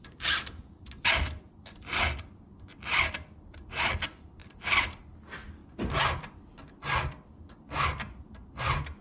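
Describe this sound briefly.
Round file rasping across the cutting teeth of a chainsaw chain held in a bench vise, being sharpened by hand tooth by tooth.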